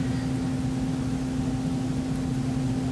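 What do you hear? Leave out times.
Steady low hum with faint hiss: room background, with no distinct sound from the hand pressing the paper towel.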